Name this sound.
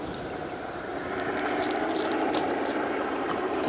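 diesel locomotive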